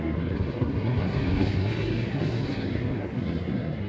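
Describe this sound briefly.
Trailing BNSF GE Evolution Series diesel locomotives (ET44C4 and ES44C4 units) pass with a loud engine drone.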